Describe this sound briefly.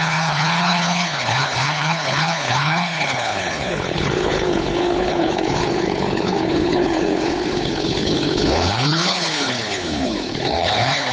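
Two-stroke chainsaw cutting wood at high revs, its engine note dipping and recovering over and over as the chain bites.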